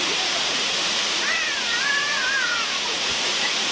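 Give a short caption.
Waterfall rushing in a steady roar of water.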